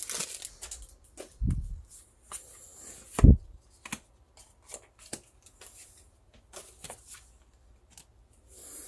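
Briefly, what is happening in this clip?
Foil wrapper of a Pokémon trading card booster pack being torn open.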